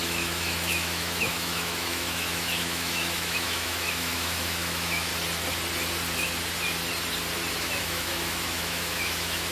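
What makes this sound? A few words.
chick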